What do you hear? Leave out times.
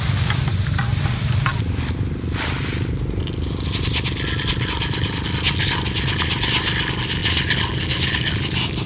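Food cooking in a pot over a camp stove, with spells of stirring and scraping over a steady sizzle.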